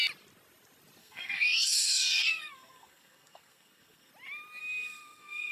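Two domestic cats yowling at each other, the threat calls of a standoff over food. A loud, harsh yowl comes about one and a half seconds in, rising then falling in pitch, and a long, quieter, drawn-out yowl follows near the end.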